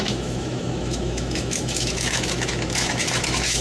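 Soft crinkling and patting from fingers pressing dry seasoning into raw pork chops on a foil-lined baking sheet and lifting one chop. The crinkles come in scattered clusters, over a faint steady hum.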